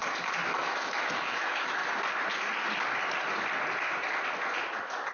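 Audience applauding, a steady patter of many hands clapping that tapers off near the end.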